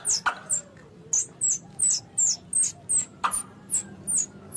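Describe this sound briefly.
Plantain squirrel (coconut squirrel) calling.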